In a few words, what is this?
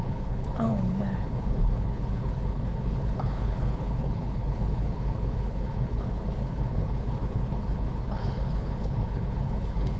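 car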